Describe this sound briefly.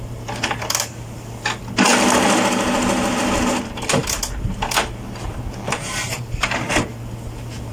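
HP Smart Tank 515 inkjet printer at work on a colour copy.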